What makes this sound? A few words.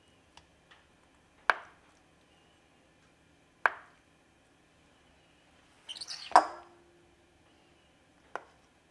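knife chopping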